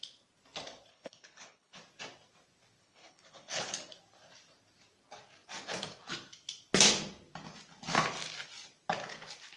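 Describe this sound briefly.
Clear plastic packaging crinkling and rustling in irregular bursts as a tripod is pulled free of its wrapping.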